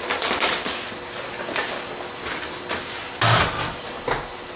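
A freshly baked loaf being turned out of a stoneware baking dish onto a wire cooling rack: a few light knocks, then one sharp thud about three and a half seconds in, followed by two softer knocks.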